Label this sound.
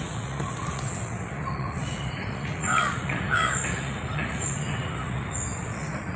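crow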